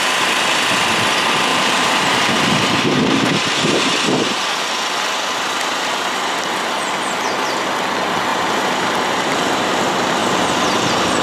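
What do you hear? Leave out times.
Steady background hum of distant engines running.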